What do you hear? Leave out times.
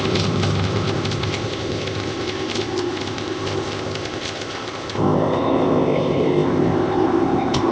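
OO-gauge model train running: coaches rolling and clicking over the track, with the simulated Class 68 diesel engine sound from a Coastal DCC sound decoder playing through the model's EM2 speaker as a steady deep hum.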